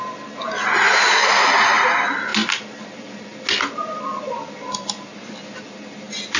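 A long breath out into the microphone, then sharp computer keyboard and mouse clicks, mostly in quick pairs, about once a second.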